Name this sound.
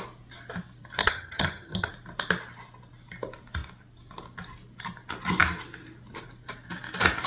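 craft handling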